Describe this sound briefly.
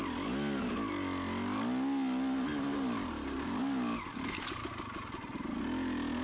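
Honda CR250R's two-stroke single-cylinder engine revving up and down again and again as the dirt bike is ridden over rough ground, with clattering from the bike.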